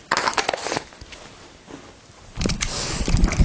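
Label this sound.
handling noise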